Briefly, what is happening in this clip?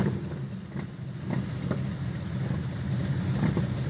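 Harley-Davidson motorcycles' V-twin engines idling and running in slow traffic, heard from inside a car, with a few short knocks scattered through.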